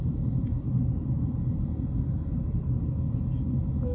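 Steady low roar inside the cabin of a Boeing 737-800 in flight, from its CFM56 turbofan engines and the airflow over the fuselage. A short steady tone sounds briefly near the end.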